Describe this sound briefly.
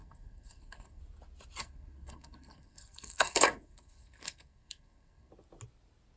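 Clear plastic stamps being handled.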